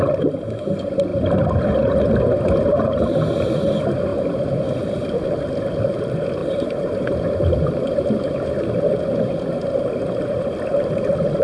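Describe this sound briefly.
Underwater ambience heard through a camera's waterproof housing: a steady muffled rumble with a continuous hum, and bubbling from the air escaping the sea-walking helmets.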